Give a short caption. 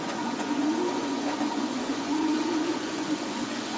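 Low steady hum of room tone.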